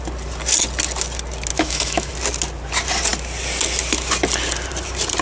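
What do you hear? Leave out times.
Hands stretching a rubber boot over the back of a headlight bulb and handling the plastic headlight housing and its wiring: irregular scraping, rubbing and sharp clicks.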